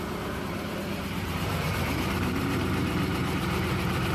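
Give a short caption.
Ford F-150 5.4-litre V8 cold-starting.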